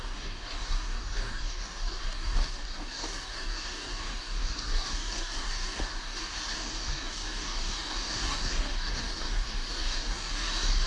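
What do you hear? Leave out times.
Whitewater rapids rushing and splashing around a kayak, heard close at water level, with a constant low rumble on the microphone.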